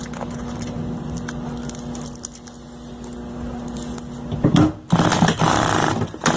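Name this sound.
sewing machine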